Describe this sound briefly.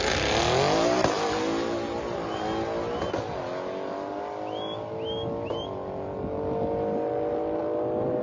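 Audi RS6 C7's twin-turbo V8 launching hard off the line and accelerating away.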